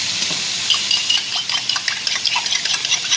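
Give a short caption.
Onions sauteing in a frying pan, a steady sizzling hiss, with a few sharp taps of eggs being cracked with a spoon.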